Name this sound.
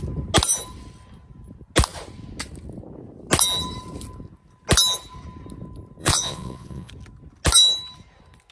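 pistol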